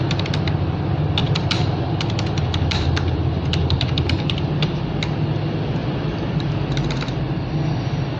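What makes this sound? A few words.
handling objects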